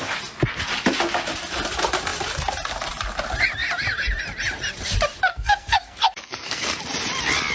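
A dog making a run of short, high-pitched yelping calls, coming faster about four and a half to five and a half seconds in.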